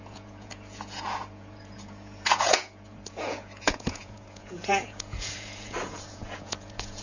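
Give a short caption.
Handling noises of plastic containers and lids and of the phone camera being moved on a table: a scatter of short clicks and knocks.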